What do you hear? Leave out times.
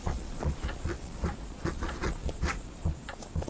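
Fingers tapping and drumming restlessly on a bentwood chair's wooden armrest.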